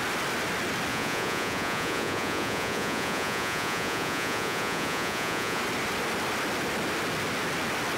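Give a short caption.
Loud, steady rush of freefall wind buffeting the camera's microphone, unbroken throughout.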